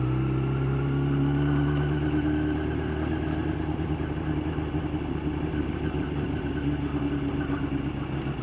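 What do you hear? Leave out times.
Yamaha YZF 1000cc inline-four motorcycle engine running at low road speed, heard from the rider's seat, its pitch rising and falling gently with the throttle.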